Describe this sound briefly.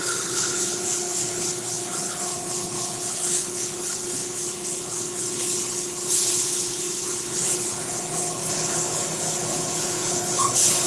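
Car wash machinery running: a steady motor whine over a constant hiss.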